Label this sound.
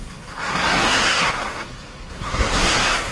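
snow scraping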